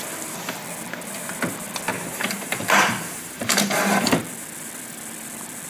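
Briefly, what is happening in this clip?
HP Photosmart C6180 inkjet printer's mechanism working through its print-head cleaning cycle: scattered clicks and knocks.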